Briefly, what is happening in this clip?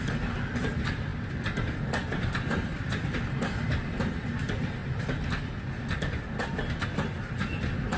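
Passenger train coaches rolling past: a steady, loud rumble of wheels on rail with a dense run of sharp clicks and clacks as the bogies cross the rail joints.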